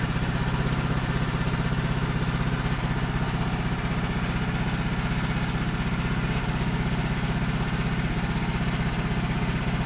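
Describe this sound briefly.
Portable bandsaw mill's gas engine running steadily while the mill head is pushed slowly along a large fir log, sawing a board.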